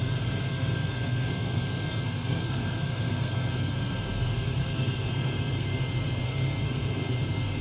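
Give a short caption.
Small liquid-circulation pump running steadily, pumping water through tubing into a stainless ultrasonic tank.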